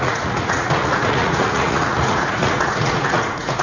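Many people clapping together, a steady run of applause from a seated group of legislators.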